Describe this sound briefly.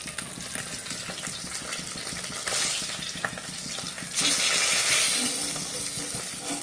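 Hot oil sizzling in a frying pan as fish steaks fry and are moved with a metal spatula, with scrapes and clicks.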